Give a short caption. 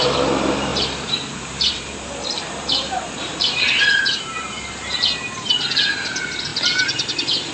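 Airbus A320-216 airliner passing overhead.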